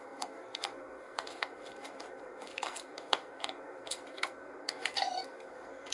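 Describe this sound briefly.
Plastic shape pieces clicking and knocking against a plastic shape-sorter toy as a toddler handles them, a scattering of light taps.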